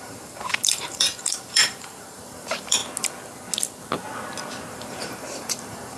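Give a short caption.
Chewing and mouth sounds of someone eating rice pilaf and white bean stew, picked up close by a clip-on microphone, with scattered sharp clicks of a metal spoon against the dishes.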